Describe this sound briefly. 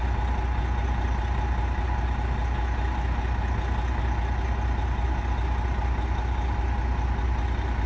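Diesel engine of an NJ Transit coach bus idling steadily with a constant whine.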